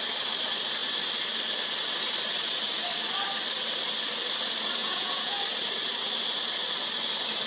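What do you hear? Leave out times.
Steady high-pitched drone of insects, unbroken and level throughout.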